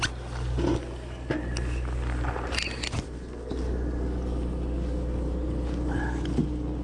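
Sportfishing boat's engine idling at the dock with a steady low hum, while clothing rubs and knocks against the microphone a few times.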